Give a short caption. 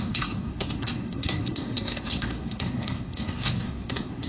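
Wrench tightening the gland-plate bolts of a pump's mechanical seal to torque: a long run of rapid, irregular metallic clicks, over a steady low hum.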